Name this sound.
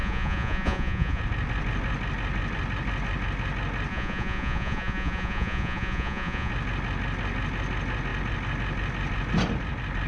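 geared motor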